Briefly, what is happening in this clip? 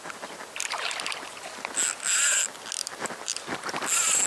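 A hooked fish struggling at the reed edge: water splashing and reeds rustling.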